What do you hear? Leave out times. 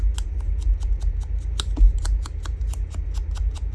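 Ink blending tool tapped and rubbed against the edges of paper strips to ink them: many quick, irregular soft taps and scuffs over a steady low hum.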